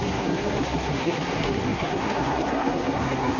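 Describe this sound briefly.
Passenger trains passing close by at speed, a steady rush of wheel and carriage noise on the rails.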